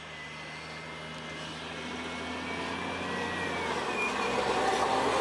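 Eight-wheeled armoured vehicle driving past, its engine running and growing steadily louder as it approaches, with a higher whine over the engine note.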